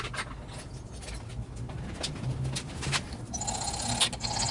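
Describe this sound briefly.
Metal-on-metal handling of a combination bandsaw's steel vise and miter jaw: scattered light clicks and taps.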